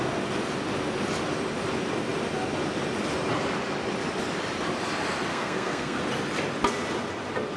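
Cold rolling mill line running with a steady mechanical clatter and rattle, with two sharp metallic clicks about a second apart near the end.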